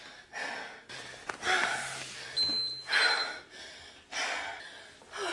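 A woman breathing hard during a fast bodyweight exercise set, a forceful breath about once a second. A single thud comes about one and a half seconds in.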